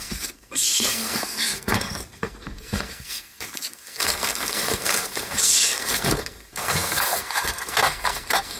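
Gear being handled and moved about inside a van: continual rustling broken by many short knocks and clicks.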